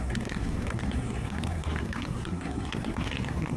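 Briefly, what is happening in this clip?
Several cats crunching dry kibble from a metal tray: many quick, crisp, irregular clicks over a steady low background rumble.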